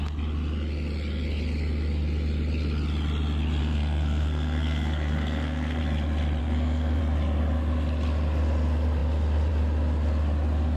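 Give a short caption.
Diesel generator set in an LHB power car running with a steady, loud low drone.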